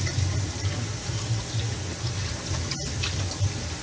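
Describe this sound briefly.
Kitchen sink faucet running steadily while hands are rubbed and washed under the stream, scrubbing off sticky dough, with a steady low hum underneath.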